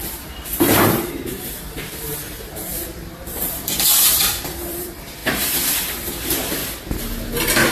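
Broom sweeping a tiled floor in several separate swishing strokes, then brushing dirt into a plastic dustpan. A single sharp knock near the end is the loudest sound.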